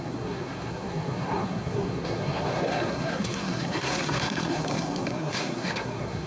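Steel shovel digging in a hole of wet mud and muddy water: sloshing and wet scraping as the blade scoops out sludge, with a sharp knock near the end.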